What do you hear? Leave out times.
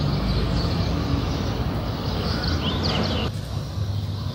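Outdoor street ambience.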